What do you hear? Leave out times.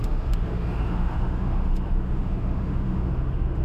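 Moving car's road noise with wind rushing in through an open rear window, a loud, steady low rumble.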